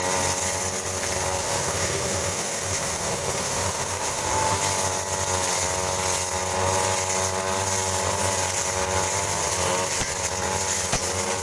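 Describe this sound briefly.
Backpack brush cutter engine running at high revs, its pitch wavering up and down as the 41 cm metal blade swings through wet, swampy grass.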